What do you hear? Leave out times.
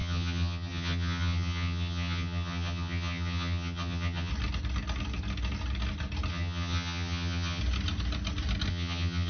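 Chevrolet Impala sedan's engine idling steadily, a low rumble with an uneven pulse.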